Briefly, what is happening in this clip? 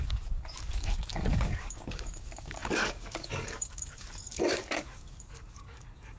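Rottweiler barking at a skateboard: single loud barks at irregular intervals, about a dozen over the half minute, some coming in quick pairs.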